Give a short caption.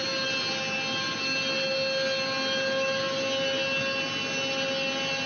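High-speed spindle of an industrial deburring robot running with a steady high-pitched whine over a rasping noise.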